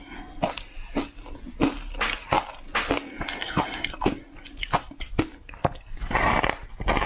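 Ice coated in matcha powder being bitten and chewed: an irregular string of crisp, sharp crunches, with a louder bite near the end.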